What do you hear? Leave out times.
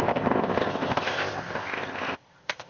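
Dirt bike engines running over a loud, dense outdoor noise.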